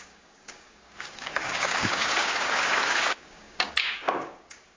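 Audience applause for a couple of seconds that cuts off suddenly, followed by sharp clicks of the cue tip striking the cue ball and snooker balls knocking together.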